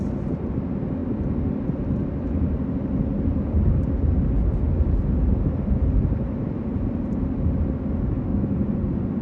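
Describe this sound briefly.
Car driving along a highway.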